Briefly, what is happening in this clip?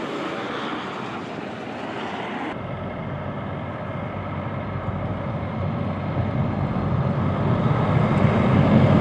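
Road trains, heavy diesel trucks hauling multiple trailers, driving past. Engine and tyre noise builds steadily as each truck draws near, in three separate passes. The first and last passes cut off abruptly at their loudest.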